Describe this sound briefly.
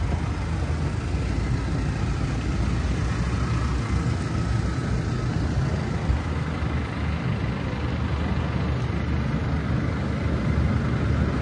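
Road traffic: cars passing along a street.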